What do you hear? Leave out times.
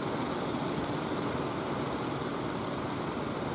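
Surf breaking, with the steady drone of a fishing boat's engine running as it heads through the waves.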